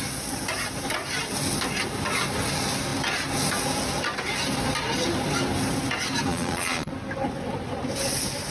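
Food sizzling on a hot pan while being stirred, with irregular sharp clicks of a metal utensil a few times a second.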